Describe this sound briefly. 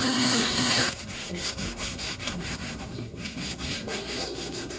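Handheld electric rotary tool with a thin cutoff disc cutting a slot along PVC pipe, its motor pitch dipping and recovering as the disc bites.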